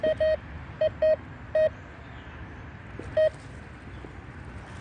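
Metal detector giving about six short beeps at one steady mid pitch, mostly in quick pairs, as its search coil passes over a metal target in the soil: a buried iron nail.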